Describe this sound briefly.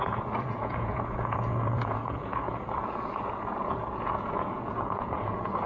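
Electric bike tyres rolling steadily over a crushed-stone rail trail, a continuous gritty hiss with scattered small clicks.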